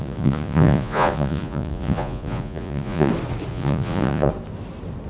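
Handling noise: irregular soft knocks and rustles as a woven blanket on a couch is moved by hand. The loudest knocks come about half a second in and again about four seconds in.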